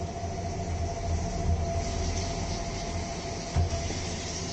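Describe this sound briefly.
CNC vertical mill drilling through a block of aluminium with a large drill, under flood coolant.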